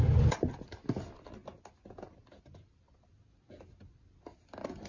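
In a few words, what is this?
plastic packaging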